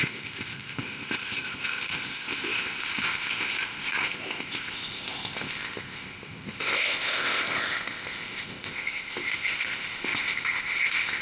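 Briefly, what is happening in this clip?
Tomatillo plants being picked by hand: leaves, stems and papery husks rustle and crinkle, with scattered sharp snaps as fruits and stems are pulled. There are irregular bursts of handling.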